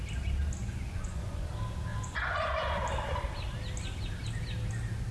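Wild turkey gobbler gobbling once, a loud rattling call that falls in pitch and lasts about a second, about two and a half seconds in. A quick run of short high notes at the start and faint high chirps from small birds are heard around it.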